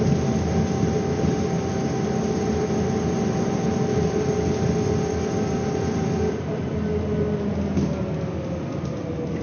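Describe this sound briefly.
MAZ-105 articulated city bus under way, heard from inside the cabin.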